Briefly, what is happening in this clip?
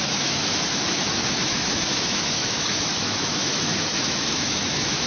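Heavy rain falling, a steady loud hiss.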